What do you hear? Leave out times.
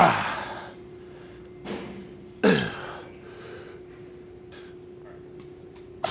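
A man grunting hard as he presses a pair of heavy 100-pound dumbbells.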